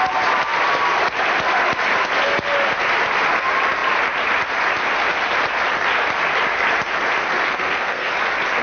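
A theatre audience applauding steadily at the end of a sung chorus number.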